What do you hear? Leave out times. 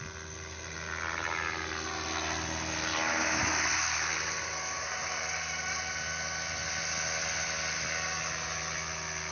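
Gaui R5 radio-controlled helicopter's electric motor and rotor whine, growing louder as it flies in close and lands.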